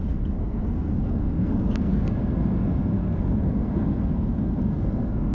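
Steady low rumble of a vehicle in motion, heard from inside.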